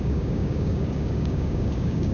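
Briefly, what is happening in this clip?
Cabin noise of an Airbus A319-111 heard from a window seat beside the wing during the climb after takeoff: its CFM56-5B jet engines and rushing air make a loud, steady, mostly deep rumble.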